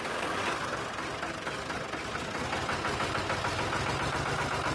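Engine idling with an even, rhythmic knock of about five beats a second, clearer in the second half.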